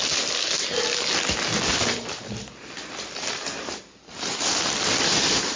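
Clear plastic packaging bag crinkling and rustling as it is handled and pulled open, with a louder crackle about two seconds in.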